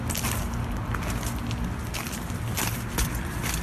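Footsteps of someone running over grass and ground litter with a handheld camera, with scattered sharp clicks and a low, steady rumble of handling noise.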